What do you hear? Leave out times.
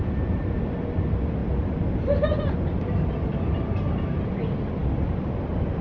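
Steady low rumble of city background noise, with a few faint, brief voices now and then.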